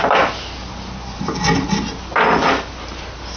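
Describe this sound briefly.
Steel twist drill bits being pushed into and twisted in drilled holes in a wooden holder block while it is being test-fitted. Short wooden scraping rubs with light clicks come in several separate bursts.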